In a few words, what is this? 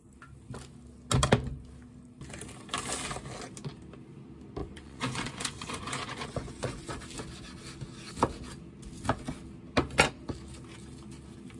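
kitchen knife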